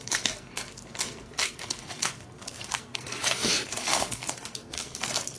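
Foil wrapper of a 2013 Panini Prestige football card pack crinkling as it is torn open by hand, a run of short crackles that is densest about three and a half seconds in.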